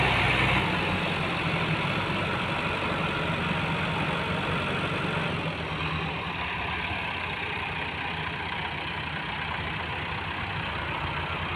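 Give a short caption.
Diesel tractor engines, a red Massey Ferguson and an orange Fiat, running under load as they tow a heavily loaded sugarcane trolley.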